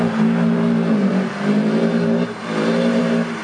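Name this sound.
car engine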